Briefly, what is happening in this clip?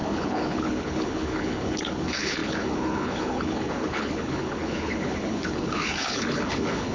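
Close-miked biting and chewing of fresh watermelon.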